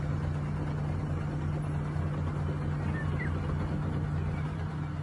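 Heavy diesel dump truck's engine running steadily, a low even hum, while the truck tips its load of soil.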